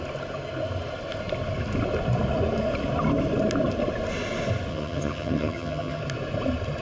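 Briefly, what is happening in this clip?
Scuba diver breathing through a regulator, heard underwater.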